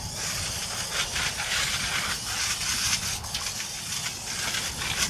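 Aluminum foil crinkling and rustling as it is crimped by hand around a campfire grate, a dense crackle that starts just after the beginning and stops shortly before the end.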